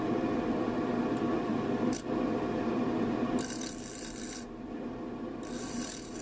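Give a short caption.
Wood lathe (Laguna 1836) running steadily with a faint hum while a bowl gouge cuts the inside of a spinning dry mesquite bowl.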